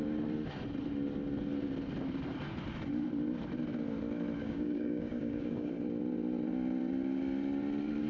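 Enduro dirt bike engine running under way at fairly steady throttle, its pitch easing briefly a couple of times. It cuts off abruptly about eight seconds in, leaving a much quieter background.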